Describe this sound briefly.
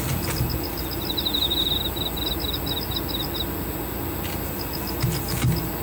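Crickets chirping in repeated groups of short, high pulses that come and go several times, with a couple of soft knocks on the wooden cutting board.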